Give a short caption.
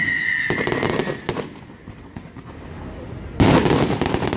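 Fireworks display: aerial shells bursting in a string of loud booms and crackles.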